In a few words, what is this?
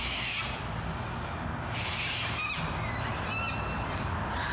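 kookaburra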